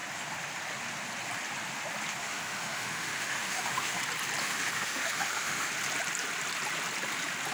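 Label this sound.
running water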